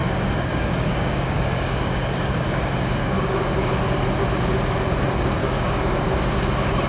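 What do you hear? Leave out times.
Large container ship passing close, its engines and machinery giving a steady low drone.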